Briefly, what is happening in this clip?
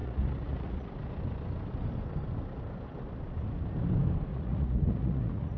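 Street traffic: motor vehicle engines running at low speed.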